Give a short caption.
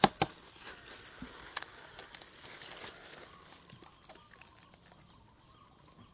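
Small clicks, taps and crackles of eggshells being cracked and handled while eggs are separated over a bowl.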